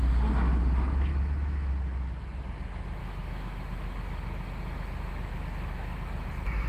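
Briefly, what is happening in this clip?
Diesel engines of heavily laden trucks running as they drive up onto a ferry's loading ramp: a steady low drone that shifts pitch a couple of times.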